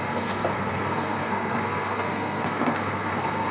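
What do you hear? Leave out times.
Wooden spoon stirring a thick curry in a stainless steel pot, knocking against the pan.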